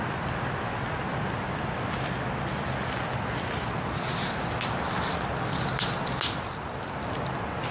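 A steady high-pitched insect drone over quiet woodland ambience, with two sharp snaps about half a second apart a little before the end.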